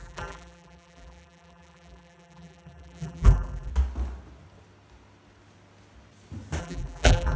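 Dull thumps with rustling as a child dives and lands on a thick futon mattress over a wooden floor, three times: at the start, about three seconds in, and again near the end.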